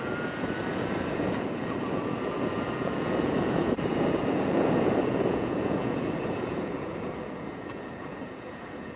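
Motorcycle under way: a steady rush of wind and engine noise that swells to its loudest about halfway through, then fades away near the end.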